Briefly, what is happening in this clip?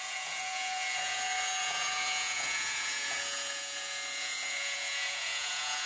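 Handheld angle grinder with a diamond blade cutting a red floor tile, its high motor whine wavering in pitch as the blade bites into the tile.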